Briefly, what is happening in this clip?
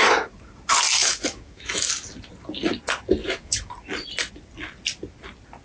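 Close-up chewing and crunching of pani puri, the crisp hollow shells cracking in the mouth, in irregular bursts with many small clicks between.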